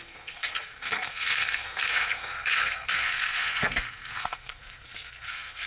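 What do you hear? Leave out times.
Crinkling and rustling of the plastic outer jacket of insulated flexible ductwork as it is handled and pushed aside, coming and going unevenly.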